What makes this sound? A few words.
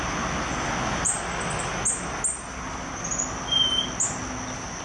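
warbler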